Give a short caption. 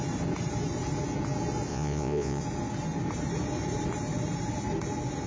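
Laser cutting machine running while cutting MDF: a steady mechanical hum and rumble with a faint constant whine, broken by three brief ticks.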